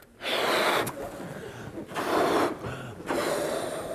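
A man blowing up a balloon by mouth: several long, forceful breaths rushing into it, with short pauses between them.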